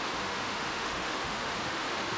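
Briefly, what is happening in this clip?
Mountain stream rushing over a small cascade between boulders: a steady, even rush of water with no breaks.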